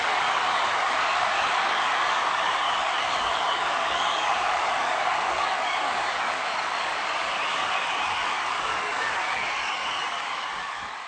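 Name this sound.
audience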